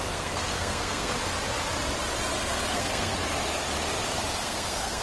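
Small garden waterfall pouring into a stream: a steady rushing of water with a low rumble underneath.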